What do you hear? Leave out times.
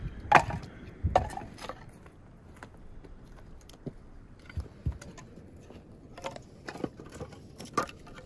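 Axe splitting firewood into kindling on a wooden chopping block: a series of sharp chops and cracking splits, with split pieces knocking together.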